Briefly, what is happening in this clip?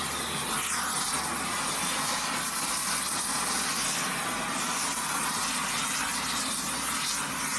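Propane weed-burner and rosebud torch flames burning with a steady rushing hiss, preheating a cast iron brake drum and steel plate to 500–750 °F before welding.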